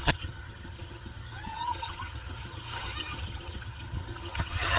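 Sea water splashing and sloshing close to the microphone, with a few sharp knocks, the loudest two near the end. Faint voices can be heard in the background.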